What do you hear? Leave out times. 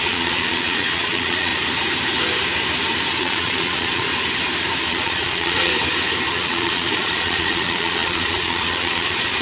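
Large sawmill band saw running and ripping merbau hardwood planks: a loud, steady hiss of sawing and machinery with a few held tones, without a break.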